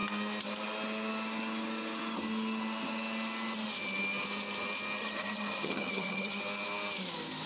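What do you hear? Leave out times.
Electric juicer motor running steadily as carrots are pushed down the feed chute and shredded.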